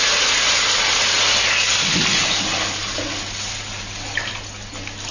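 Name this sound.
water pouring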